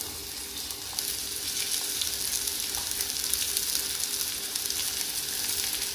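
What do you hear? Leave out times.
Freshly added sliced onions sizzling and crackling in hot oil in a steel kadhai.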